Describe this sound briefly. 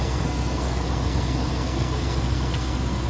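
Engine of a 1972 Century 22-foot boat running steadily under way, a low steady drone.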